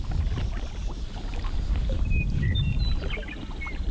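Low, rumbling noise of water and wind around a float tube on a lake, with a few faint, short high chirps in the second half.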